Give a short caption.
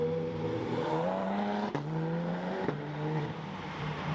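Porsche 911 GT3 RS and GT3 naturally aspirated flat-six engines accelerating away.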